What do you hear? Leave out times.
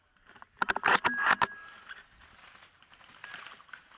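Spring-powered Tokyo Marui VSR-10 bolt-action airsoft sniper rifle.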